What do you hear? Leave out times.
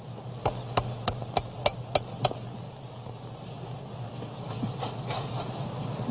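Hammer blows on a metal stake being driven into the ground.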